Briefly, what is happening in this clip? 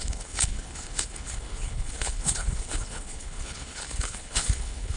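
Plastic film and paper crinkling now and then as a corn silage sample is rolled up and pressed tight by hand to squeeze the air out, over a low steady rumble.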